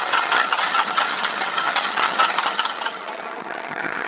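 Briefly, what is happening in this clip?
A train of railway passenger coaches rolling past, its wheels rattling and clicking rapidly over the rails.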